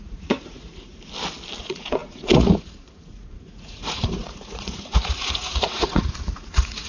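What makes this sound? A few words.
hand saw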